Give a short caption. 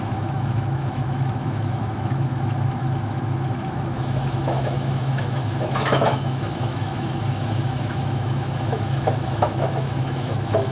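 Steady low hum of a running kitchen appliance motor.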